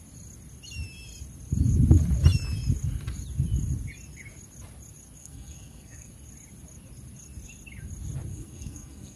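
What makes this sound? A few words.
birds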